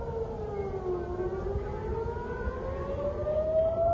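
Civil-defence air-raid siren wailing as an alert for an incoming rocket attack. Its pitch falls for about the first second, then rises slowly through the rest.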